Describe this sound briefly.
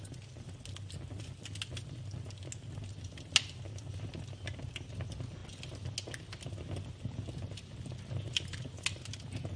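Logs burning in a wood fire, crackling.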